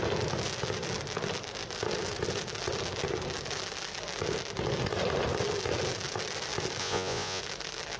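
Fireworks: ground fountains and rising comets spraying sparks, a steady hiss packed with rapid sharp crackling that dies down just before the end.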